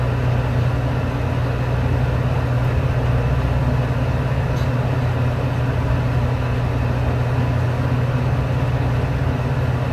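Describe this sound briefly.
Chicken kababs deep-frying in a kadhai of hot oil on a high gas flame: steady, even sizzling and bubbling of the oil, foaming up around the egg-coated kababs, over a steady low hum.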